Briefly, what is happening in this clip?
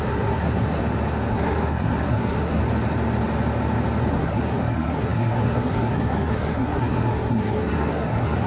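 Old International semi truck's diesel engine running steadily at highway cruising speed, heard inside the cab along with tyre and road noise.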